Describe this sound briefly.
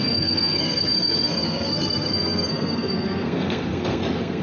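Intercity passenger train hauled by an EP07 electric locomotive rolling into the platform and slowing to a stop.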